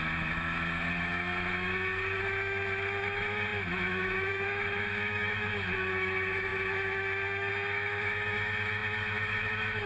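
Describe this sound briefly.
Honda CBR400RR inline-four engine heard on board at racing speed: high revs on the straight.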